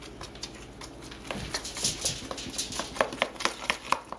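Thick ground chocolate-coconut paste being scraped out of a plastic bowl: a run of irregular short scrapes and light clicks.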